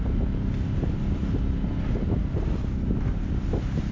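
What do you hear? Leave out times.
A small sailboat's motor running steadily under way in rough, choppy water.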